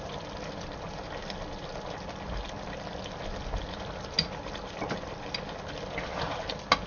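Diced potatoes bubbling and sizzling in a frying pan, the hiss growing as the glass lid comes off. Then a wooden spoon stirs them, knocking and scraping against the pan several times, one knock sharper than the rest about seven seconds in.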